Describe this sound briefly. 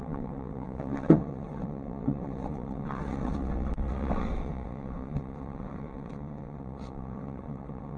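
Car engine idling steadily, heard from inside the stationary car.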